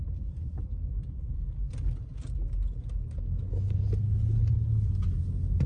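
Road and engine rumble inside a moving car's cabin: a steady low drone that grows louder about two-thirds of the way through, with a few light clicks and rustles.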